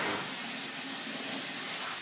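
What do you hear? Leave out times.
Dishes being washed by hand at a kitchen sink: a steady hiss of running water with a few sharp clinks and knocks of glassware.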